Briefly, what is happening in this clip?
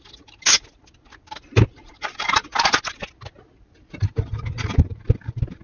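Small handling sounds on a workbench. Kapton tape is pulled and pressed down on a circuit board with scratchy rustling. After a quiet pause come a few sharp clicks and more rustling as wires and terminals are worked with a screwdriver.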